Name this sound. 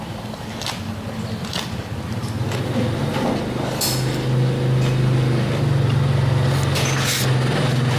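chewing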